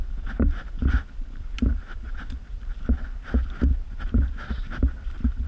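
A hiker's footsteps on a snow-dusted mountain trail: a steady walking rhythm of dull thumps, about two steps a second, with a few sharper clicks among them.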